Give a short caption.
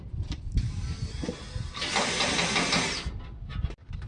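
Metal barbecue panels and parts being handled and fitted, with scattered knocks and clicks.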